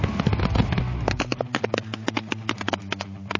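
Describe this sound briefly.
A bundle of Roman candles firing all at once.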